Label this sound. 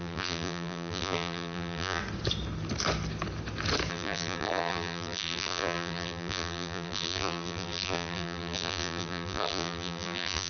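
slime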